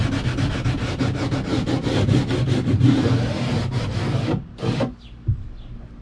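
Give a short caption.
Sandpaper rubbed by hand in quick back-and-forth strokes on the wooden rim of a kayak's cockpit opening.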